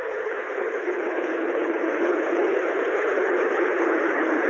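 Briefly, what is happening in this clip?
A steady rushing noise that slowly swells.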